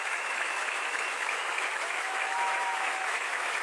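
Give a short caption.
A large audience applauding steadily, with a few short voices calling out over the clapping.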